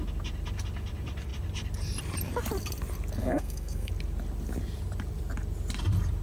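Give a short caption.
Chihuahua panting rapidly, excited and eager to be let out to play.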